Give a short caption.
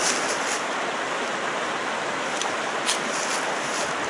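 Taurus TX22 .22 LR pistol fired through a fuel-filter suppressor with supersonic rounds.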